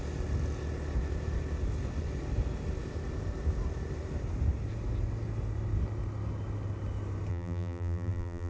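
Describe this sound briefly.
TVS Raider 125's single-cylinder engine running under way at road speed. Its low drone shifts a few times with the throttle, mixed with wind and road noise.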